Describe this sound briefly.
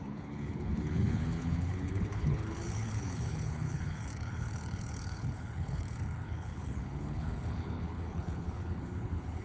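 Engine noise from passing traffic over a steady low rumble.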